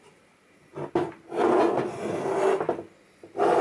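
Handling noise from the Knight RF generator's metal chassis being moved on the bench: a sharp knock about a second in, then about a second and a half of scraping and rubbing, and a short rush of noise near the end.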